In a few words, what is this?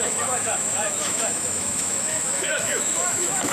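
voices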